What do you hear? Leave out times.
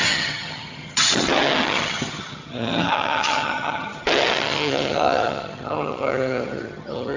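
Loaded barbells with rubber bumper plates hitting lifting platforms: a series of heavy thuds with ringing plate clatter, about seven over the stretch.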